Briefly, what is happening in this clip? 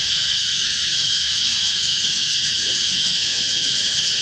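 Steady, high-pitched chorus of forest insects, an unbroken shrill buzz that never lets up.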